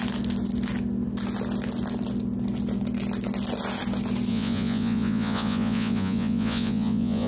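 Plastic food packaging crinkling and crackling in irregular bursts as it is handled and a pack of sliced cheese is opened, over a steady low hum.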